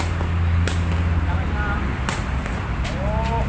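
Sepak takraw ball struck five times in a rally, each touch a sharp smack about a second apart, the last as a player leaps for a spike at the net.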